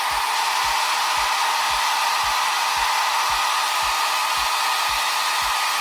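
Handheld hair dryer blowing steadily at a constant setting with a faint steady whine, drying freshly sprayed lace-holding spray so the wig's lace sets flat. It starts suddenly.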